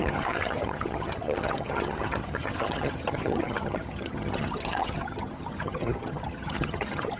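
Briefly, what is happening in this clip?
Water splashing and sloshing in a canoe, with scattered irregular knocks and clatters as bodó catfish are worked out of a gill net.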